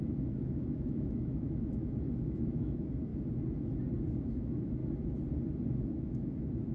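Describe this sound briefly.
Steady low cabin noise of a Boeing 737-900ER in its climb after takeoff: the CFM56-7B turbofan engines and rushing airflow, heard from inside the cabin.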